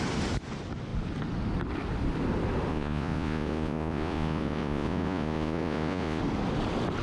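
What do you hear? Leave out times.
Sea surf washing onto a beach, with strong wind buffeting the microphone.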